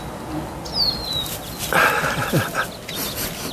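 A short animal call, just under a second long, about one and a half seconds in, after a brief high falling whistle about half a second in, with rustling through the second half.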